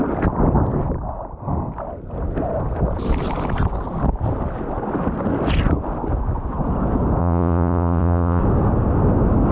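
Sea water rushing and splashing around a surfboard moving through broken waves, heard close up through an action camera, with wind and water buffeting the microphone. A few sharper splashes stand out.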